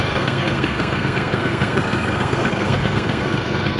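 Motorcycle engine idling steadily, with street traffic noise around it.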